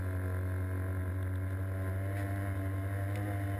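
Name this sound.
boat engine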